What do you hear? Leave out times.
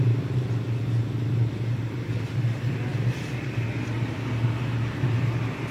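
A steady low rumble with a fluttering noise above it, even in level throughout.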